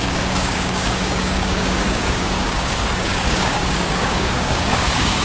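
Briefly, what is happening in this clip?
Calm sea washing against a concrete breakwater and a pebble beach: a steady, even rush of small waves.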